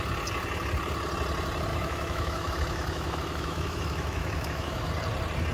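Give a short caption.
A 2013 Ram 4500's 6.7-litre Cummins diesel idling steadily.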